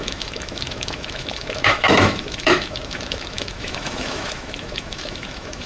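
A large steel pot of kadhi (yogurt and gram-flour curry) simmering with a steady soft bubbling, fully cooked after about three hours on low heat. A quick few sharp clinks of cookware come about one and a half seconds in, and one more a moment later.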